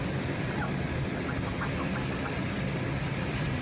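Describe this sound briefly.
Inside a moving Seattle Link light rail car: steady low rumble of the train running, with a constant motor hum.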